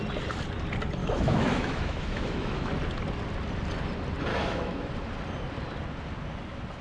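Wind buffeting the microphone over open sea water, a steady rushing noise, with two louder whooshes, about a second in and just under four and a half seconds in.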